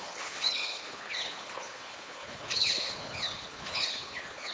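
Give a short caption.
Birds calling.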